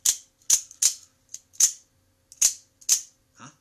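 Titan dual-action out-the-front knife's spring-driven blade firing out and snapping back, six sharp snaps at uneven intervals.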